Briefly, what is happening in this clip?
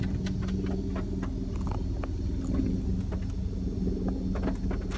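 Steady low rumble and hum inside a car with its engine running.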